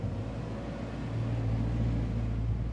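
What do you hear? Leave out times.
Low, steady rumble of a motor vehicle running nearby.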